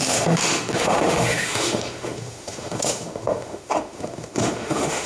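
Packing tape being peeled and ripped off a cardboard box, with cardboard scraping and rustling as the flaps are pulled open; a string of short irregular rips and knocks.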